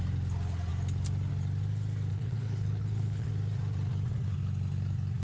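Car engine running steadily at low revs, a deep drone heard from inside the cabin, with a few light clicks about half a second in.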